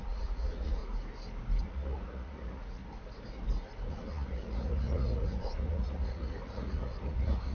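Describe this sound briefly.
Charcoal pencil hatching lightly on layout paper.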